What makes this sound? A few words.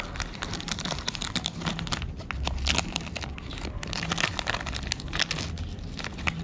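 wrapper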